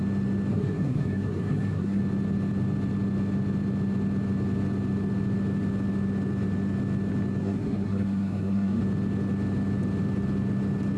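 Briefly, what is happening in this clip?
Steady drone of an ATR 42-600's Pratt & Whitney PW127 turboprops and six-bladed propellers, heard inside the passenger cabin: a strong even hum with fainter steady whining tones above it.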